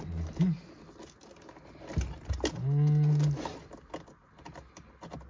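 A man's low wordless vocal sounds: a short grunt, then a louder held groan about two and a half seconds in that lasts under a second. Light clicks of plastic trim and wiring connectors being handled run throughout.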